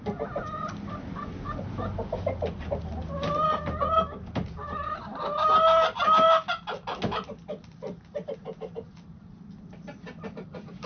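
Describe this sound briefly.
Backyard hens clucking in a coop.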